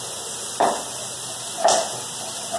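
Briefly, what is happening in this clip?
Kitchen knife cutting tomatoes on a cutting board.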